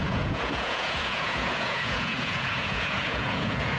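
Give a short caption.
Military fighter jet taking off and climbing away, its jet engine giving a loud, steady roar throughout.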